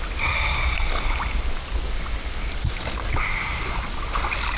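Sea water sloshing and lapping around divers floating against an inflatable boat's hull, over a low steady rumble, with a couple of short splashes about three seconds in.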